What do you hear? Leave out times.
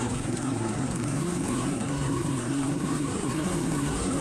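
Motorcycle engine running steadily under way, with wind noise.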